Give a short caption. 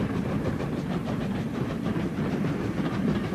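Passenger train coaches rolling past along a station platform, their wheels clicking in a steady rhythm over the rail joints over a continuous rumble.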